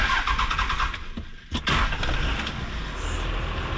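5.9 Cummins 12-valve diesel, heard inside the cab, cranked on the starter for about a second and a half after stalling, then firing and settling into a steady run. The truck stalls much more easily since its governor springs and fuel plate were changed.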